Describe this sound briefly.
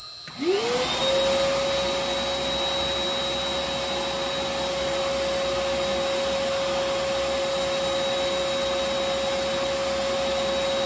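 A dust-collection vacuum runs with a steady rush.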